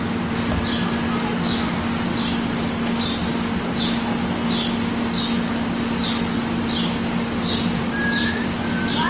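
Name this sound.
bird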